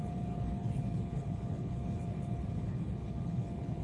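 Steady cabin noise inside an Embraer 190 airliner in flight: a deep, even rumble of airflow and its two GE CF34 turbofan engines, with a thin steady whine above it.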